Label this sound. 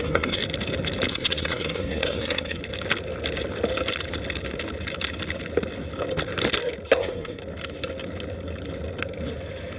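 bicycle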